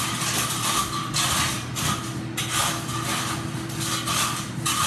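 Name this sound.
trowel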